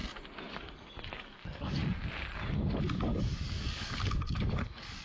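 Mountain bike rolling over gravel and asphalt: tyre noise and a low rumble, loudest in the middle, with scattered clicks and knocks from the bike.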